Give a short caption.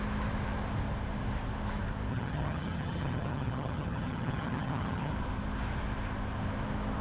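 Motorcycle engine running steadily while riding, under a continuous wash of road and traffic noise.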